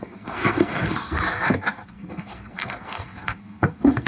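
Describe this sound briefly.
A cardboard pistol box being opened and its packing handled.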